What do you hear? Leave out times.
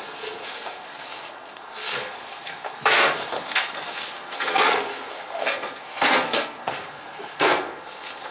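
Resistance spot welder working along steel body panel seams.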